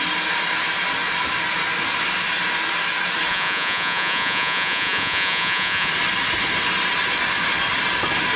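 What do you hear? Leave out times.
Steam-hauled heritage train carriage on the move, heard from the open window: a steady hiss of running noise.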